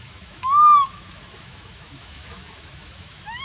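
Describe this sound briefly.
Macaque giving two clear, high coo calls.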